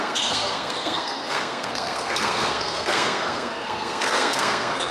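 Squash rally: the ball cracking off racquets and the court walls about once a second, echoing, with short sneaker squeaks on the wooden floor between the shots.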